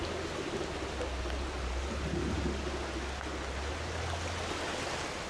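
Steady rushing of a flooded river's fast, muddy water, heard with a low rumble; a single sharp click stands out about three and a half seconds in.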